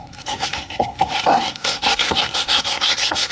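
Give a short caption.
Sandpaper rubbed by hand in rapid back-and-forth strokes over the aluminium gasket face of a BMW E36 differential cover, scrubbing off old paper-gasket residue.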